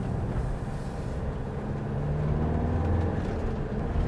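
Motorhome engine and road noise heard from inside the cab, the engine note rising as it pulls away and accelerates after a turn about halfway through.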